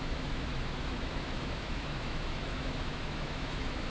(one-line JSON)
{"title": "Taipei, Taiwan - The train travels", "date": "2017-01-17 09:02:00", "description": "Walking in the station platform, The train travels, Station Message Broadcast", "latitude": "25.05", "longitude": "121.52", "altitude": "19", "timezone": "GMT+1"}